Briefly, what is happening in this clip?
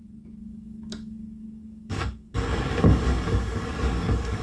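A steady low hum with a few sharp clicks.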